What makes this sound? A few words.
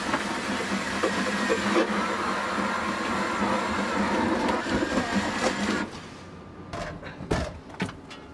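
ice auger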